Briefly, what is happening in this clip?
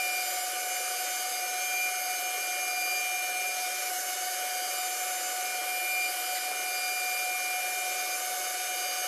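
CNC router spindle running at a steady high whine made of several fixed tones while its bit carves grooves into a wooden panel, with a hiss of cutting under it.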